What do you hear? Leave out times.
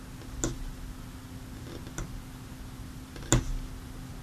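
Hand carving of a rubber eraser stamp with a small metal carving tool.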